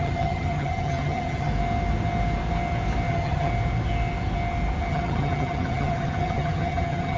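Railway level-crossing alarm ringing with a steady, evenly repeating ding, over a low rumble.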